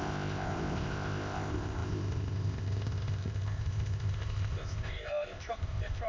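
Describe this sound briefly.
Honda 200 three-wheeler's single-cylinder four-stroke engine idling.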